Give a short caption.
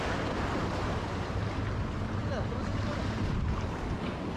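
Sea waves washing against a rocky seawall, with wind buffeting the microphone as a steady low rumble.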